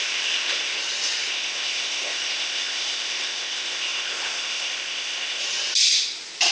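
Water from the fill pipe pouring into the flood-test tank, a steady hiss. About five and a half seconds in it stops with a loud sudden rush of noise, followed by a shorter one under a second later.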